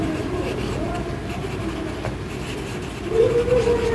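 Pencil writing on a textbook's paper page, faint scratching as a short phrase is written in the margin.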